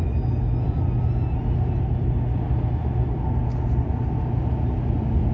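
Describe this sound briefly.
Steady low rumble of road and engine noise from a car driving on a highway, heard from inside the cabin.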